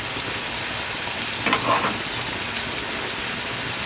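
Ground beef and Italian sausage sizzling steadily in a frying pan, in their own watery juices and fat. A metal spoon scrapes against the pan twice, about two seconds in and near the end, as the liquid is spooned out.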